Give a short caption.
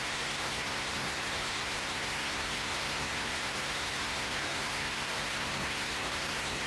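Launcher E-1 3D-printed, regeneratively cooled liquid-oxygen/kerosene rocket engine firing at full thrust.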